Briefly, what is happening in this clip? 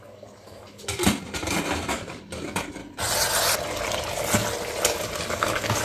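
Pieces of buffalo tongue frying in a stainless steel pot, giving a steady sizzle, while a wooden spatula stirs them and knocks against the pot.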